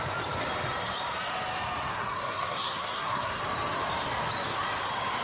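Steady din of a large hall during indoor volleyball play: many distant voices from players and spectators, with volleyballs being struck and bouncing on the court floors.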